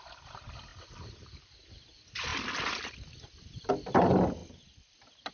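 Liquid poured from a glass jar through a strainer funnel into a sprayer tank, splashing in two short bursts, the second louder, followed by a single click.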